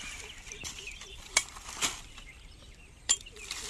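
A sickle chopping a thin wooden stick: three sharp cracks, two close together near the middle and one near the end.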